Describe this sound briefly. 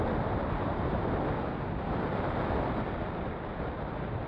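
Wind rushing over an ASW28 RC glider's onboard action camera in flight. It is a steady rush of air with no motor tone.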